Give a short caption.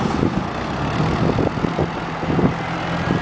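Diesel engine of an XCMG WZ30-25 backhoe loader running as the machine is driven and worked, its pitch rising and falling.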